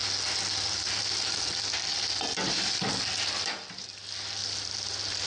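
Green tomato chutney sizzling in oil in a stainless steel pot while a wooden spoon stirs it, with a few knocks of the spoon against the pot. About three and a half seconds in, a sharp knock is followed by a brief drop in the sizzle before it returns.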